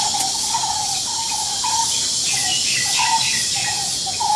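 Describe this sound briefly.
Steady, high-pitched chorus of insects in the trees.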